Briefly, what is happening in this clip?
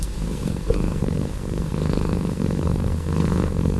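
Blue-and-cream tortoiseshell cat purring steadily and loudly while being stroked, a continuous low, pulsing rumble.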